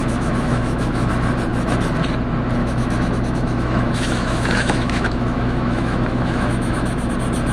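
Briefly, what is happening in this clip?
Steady strokes of colouring on paper, a light continuous scratching and rubbing, over a steady low hum.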